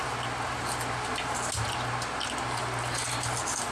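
Scattered small wet mouth clicks and smacks of people eating ripe mango, over the steady low hum of an electric stand fan.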